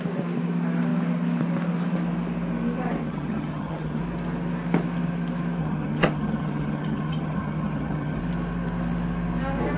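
Bathroom exhaust fan running with a steady electric hum and low rumble. Two light clicks come from items on the counter being handled, midway through.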